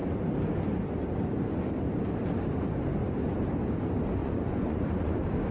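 A subway train crossing the Manhattan Bridge's steel deck overhead, heard from beneath the bridge as a loud, steady rumble.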